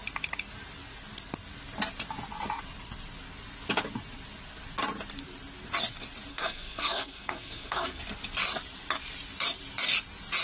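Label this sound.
stirring pan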